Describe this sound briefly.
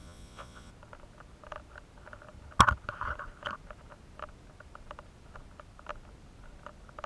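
Scratching and rustling handling noise from a body-worn action camera rubbing against the wearer's gear, full of small irregular clicks.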